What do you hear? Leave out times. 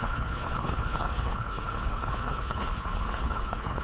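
Motorbike running at steady road speed, engine and road noise mixed with wind buffeting on the microphone, with a constant high-pitched whine over it.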